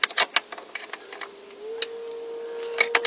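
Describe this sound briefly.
Long socket ratchet wrench clicking in short runs as it is swung back and forth on a fastener at the car's radiator support.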